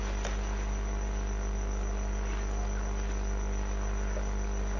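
Steady electrical mains hum with a thin high whine above it, unchanging throughout, and a couple of faint ticks.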